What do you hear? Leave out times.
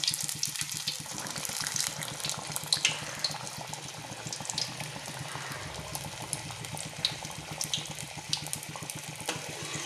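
Batter-coated stuffed green chilli (chilli bajji) deep-frying in hot oil: a steady, quiet sizzling with many small crackles from the bubbling oil.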